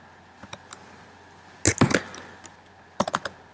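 Computer keyboard keys being typed on: a couple of faint taps, then a quick group of about three keystrokes about two seconds in and another group of about four a little after three seconds.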